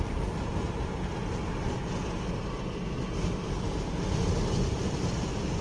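Steady road and engine noise inside a moving car's cabin, heaviest in the low end.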